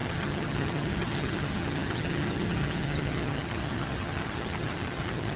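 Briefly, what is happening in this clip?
Steady rain falling, with thunder rumbling.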